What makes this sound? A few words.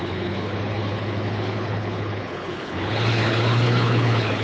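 armored vehicle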